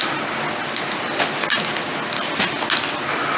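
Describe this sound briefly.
Metal circular knitting needles clicking as stitches are knitted.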